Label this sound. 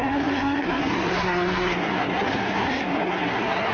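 truck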